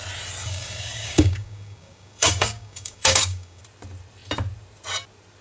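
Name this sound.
glass cutting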